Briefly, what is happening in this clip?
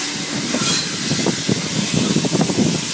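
Heritage railway passenger carriage running along the track, heard from on board.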